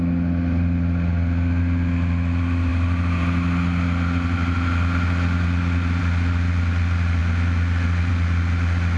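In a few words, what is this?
airplane engine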